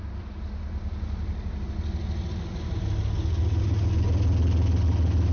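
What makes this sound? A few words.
diesel locomotive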